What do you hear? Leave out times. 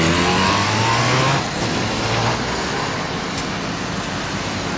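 BMW S1000RR inline-four motorcycle pulling away and accelerating.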